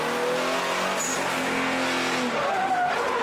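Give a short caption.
Infiniti G35 drift car's 3.8-litre twin-turbo V6 heard from inside the cabin, revving up and dropping back again and again through a drift run, with the tyres skidding.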